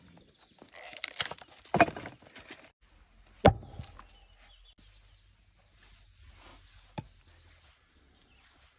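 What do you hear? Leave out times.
Axe splitting logs.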